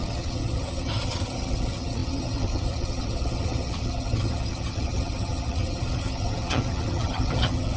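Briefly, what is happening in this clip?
Diesel engine of a JCB backhoe loader running steadily at low revs while its arm works against a tipped tractor trolley, with a few short knocks scattered through.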